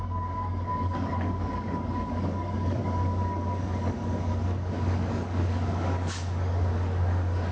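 HO scale model train running past on the layout track, with a steady low hum throughout and a faint rising whine. A short hiss comes about six seconds in.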